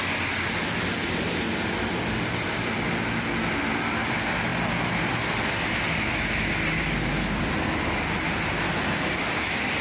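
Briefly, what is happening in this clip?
Road traffic of motorcycles and cars passing on rain-soaked asphalt.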